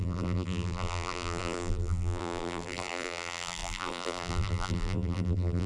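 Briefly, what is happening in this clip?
Water splashing as a hooked bonefish thrashes at the surface close to the canoe, over a steady low rumble of wind on the microphone.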